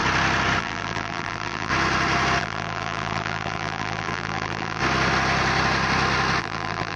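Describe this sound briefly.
Massey Ferguson 260 Turbo tractor's diesel engine running steadily, driving a tubewell water pump through its drive shaft.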